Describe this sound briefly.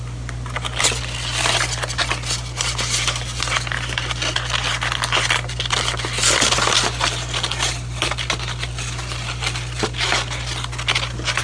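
A sheet of white printer paper being folded and creased by hand, crinkling and rustling in irregular bursts.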